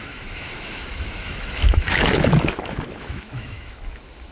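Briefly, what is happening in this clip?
Seawater sloshing and splashing around a surfboard being paddled through small surf, heard from a camera mounted on the board.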